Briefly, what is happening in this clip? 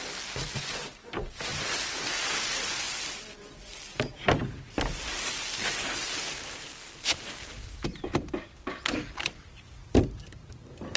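Roof-building work sounds.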